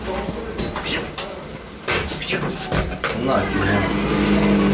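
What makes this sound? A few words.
voices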